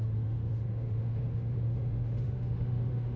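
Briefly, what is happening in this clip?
Ford F-350's gasoline V8 and road noise heard from inside the cab while driving. The engine note rises and shifts as the truck accelerates.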